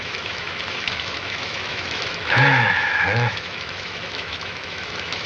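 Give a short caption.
Steady rain falling.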